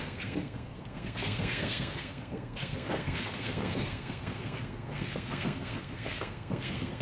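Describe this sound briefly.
Judo sparring on a mat: irregular rustling and scuffing of gi cloth and feet.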